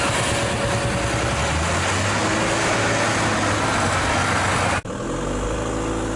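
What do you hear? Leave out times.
Magirus-Deutz six-wheel tipper truck's air-cooled diesel engine running loud under load, its pitch climbing in several steps as it pulls away.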